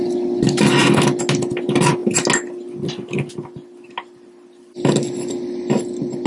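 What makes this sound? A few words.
power drill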